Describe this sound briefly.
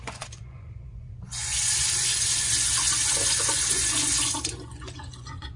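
Plastic wrappers on packaged toothbrushes and razors crinkling as they are handled, in irregular bursts.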